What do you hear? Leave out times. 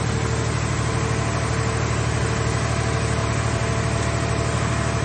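Hydraulic car-scrap baler's power unit running with a steady low drone while its grab crane works.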